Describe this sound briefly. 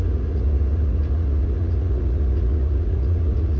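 Car driving steadily, heard from inside the cabin: an even, low rumble of engine and tyre noise.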